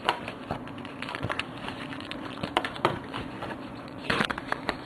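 Plastic shrink wrap crackling and crinkling as it is pulled and peeled off a cardboard booster box, in irregular clicks with a louder burst of crackling about four and a half seconds in.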